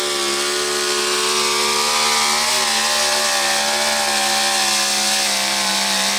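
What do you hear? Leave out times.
Pro Stock 4x4 pulling truck's engine running hard at high revs under load through a pull.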